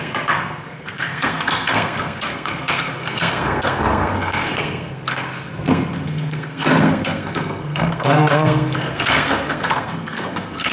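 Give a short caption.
A key being worked in a hotel room door lock and the metal lever handle rattled, making a long string of sharp clicks, knocks and rattles.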